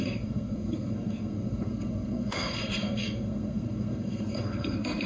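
A knife cutting a slice from a frosted cake and clicking against the cake stand: one sharp click about two and a half seconds in, then a few fainter clicks near the end.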